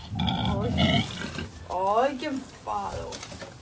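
A domestic pig calling, mixed with a woman's voice speaking to it.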